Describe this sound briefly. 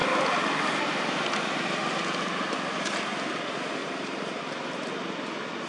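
Steady outdoor background noise with a faint murmur of distant voices.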